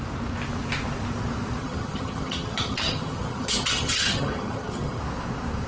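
Walnut shells cracking and clicking: a few sharp cracks, the loudest about three seconds in and a quick cluster of three near four seconds, over a steady low hum.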